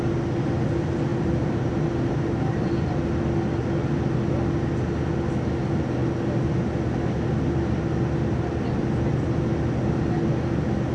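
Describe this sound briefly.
Steady cabin noise of a Boeing 787-9 descending: an even rush of engine and airflow noise with a steady droning hum.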